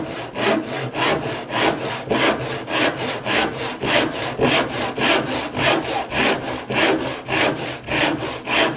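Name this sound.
hand saw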